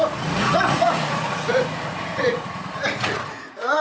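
Small motorcycle engine running at low speed as the bike rolls in, then cutting out about three and a half seconds in, with voices over it.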